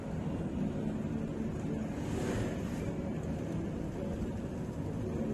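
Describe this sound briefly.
Car driving along: steady engine and road noise, heaviest in the low end.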